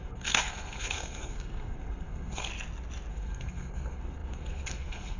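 Dry, papery garlic skins crackling and rustling as a head of garlic is peeled by hand, in about five short bursts.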